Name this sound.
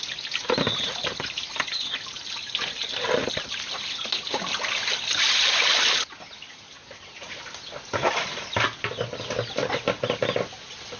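water, chicken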